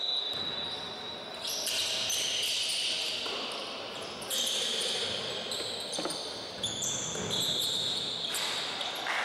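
Basketball game on an indoor hardwood court: sneakers squeaking at shifting high pitches and the ball bouncing, with one sharp knock about six seconds in, over the echo of the gym and players calling out.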